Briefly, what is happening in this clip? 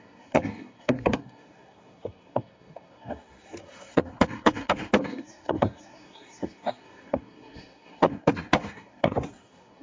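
A hammer and a screwdriver tapping and knocking against a red-painted surface: sharp, irregular strokes, some in quick runs of three or four, a few with a short ringing after them.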